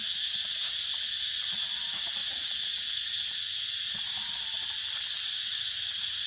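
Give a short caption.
Steady high-pitched insect chorus, a dense buzzing drone with a fast pulsing texture.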